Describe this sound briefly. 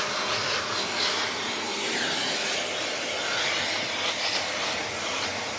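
Vacuum cleaner running steadily, its hose nozzle sucking dirt from a car's floor mats and carpet.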